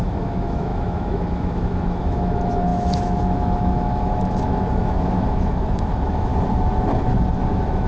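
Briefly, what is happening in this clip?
JR West 221 series electric train running, its DC traction motors under field-added excitation control. A steady rumble of wheels on rail sits under a motor and gear whine that rises slowly in pitch as the train gathers speed.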